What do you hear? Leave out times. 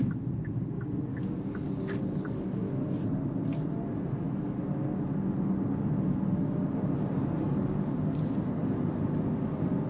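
Cabin noise inside a Kia EV6 electric car on the move: steady tyre and road rumble.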